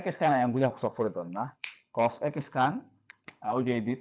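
A man speaking, with two short sharp clicks a little over three seconds in.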